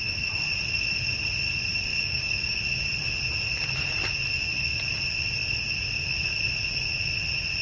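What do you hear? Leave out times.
Steady insect drone in the forest: one unbroken high-pitched whine with overtones. It runs over a low rumble, with a few faint brief sounds scattered through it.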